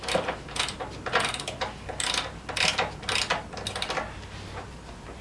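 Ratchet wrench clicking in quick repeated strokes, about three a second, as a kickstand bolt is worked; the strokes stop about four seconds in.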